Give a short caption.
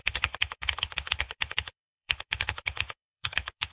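Typing on a computer keyboard: keystrokes in short bursts separated by pauses.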